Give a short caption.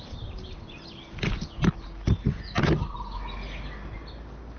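Small birds chirping over steady outdoor background noise.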